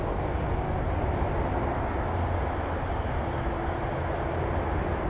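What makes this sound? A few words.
ambient noise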